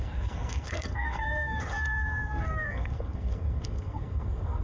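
A rooster crowing once, faint: a held call of almost two seconds starting about a second in, dropping in pitch at the end.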